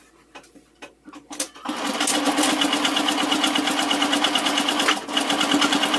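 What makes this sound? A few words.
sewing machine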